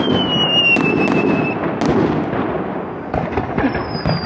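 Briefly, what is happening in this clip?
Fireworks going off: a rapid, irregular series of sharp bangs and crackles from bursting shells, over and over.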